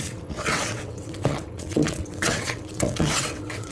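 Wooden spoon stirring cake batter of creamed margarine, sugar, flour and egg in a plastic mixing bowl, knocking lightly against the bowl's side roughly every half second, with soft scraping between.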